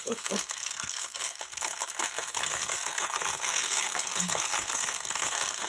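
Plastic packaging crinkling and crackling, with the small packets of diamond-painting drills rattling inside as they are handled: a dense run of irregular small clicks.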